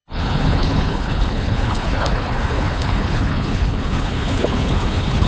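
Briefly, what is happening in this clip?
Steady wind rumble on the microphone over a soft hiss of gentle surf.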